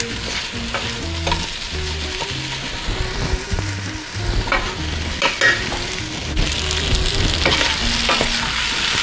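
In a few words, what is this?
frying food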